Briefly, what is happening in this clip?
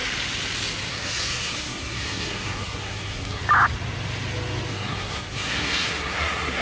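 Fireground noise: the steady low hum of fire apparatus engines running, under a constant hiss.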